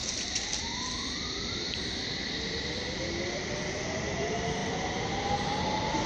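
Electric train's traction motors whining as it accelerates, several tones gliding slowly upward from about one and a half seconds in and growing gradually louder.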